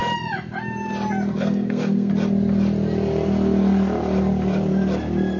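A rooster crowing near the start, one call in two parts, each ending in a falling note, followed by a steady low hum.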